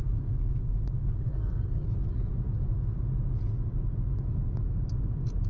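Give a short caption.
Steady low road and engine rumble inside a moving car.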